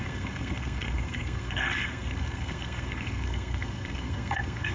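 Instant noodles being stirred with seasoning in a bowl, heard faintly: a soft rustle about two seconds in and one sharp click near the end, over a low room hum.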